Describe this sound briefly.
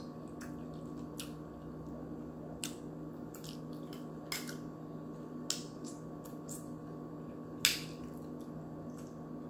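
Eating sounds: scattered sharp clicks from chewing, mouth smacks and a fork tapping the plate, over a steady low hum.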